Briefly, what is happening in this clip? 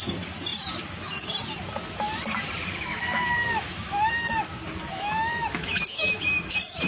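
Infant long-tailed macaque crying.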